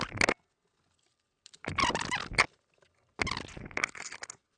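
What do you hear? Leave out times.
Scratchy noises made right at a handheld microphone: rubbing, breath and mouth sounds on the mic, in four short bursts with dead silence between them.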